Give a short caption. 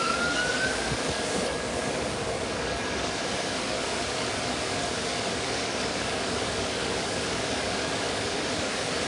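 Car wash dryer blowers starting up one after another.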